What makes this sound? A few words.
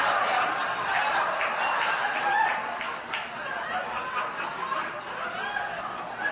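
audience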